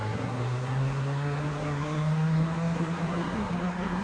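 Steady rumble of traffic with one engine rising in pitch over the first three seconds, then holding level, like a road vehicle accelerating.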